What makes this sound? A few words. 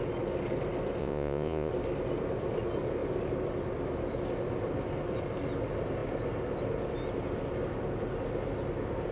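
locomotive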